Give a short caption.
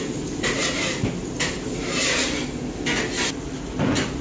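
Kitchen clatter.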